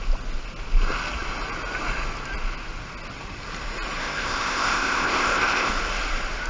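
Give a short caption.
Ocean surf breaking and washing up a sandy beach, the wash swelling and fading in surges, with wind buffeting the microphone as a low rumble.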